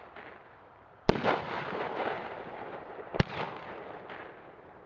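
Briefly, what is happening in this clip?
Pyro Planet White Knight 10-shot 500-gram consumer fireworks cake firing its shots in sequence.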